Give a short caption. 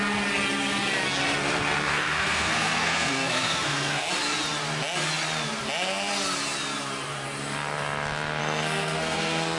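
Two-stroke Yamaha F1ZR race motorcycles revving hard around the track. The engine pitch climbs through each gear and drops at every shift, over and over.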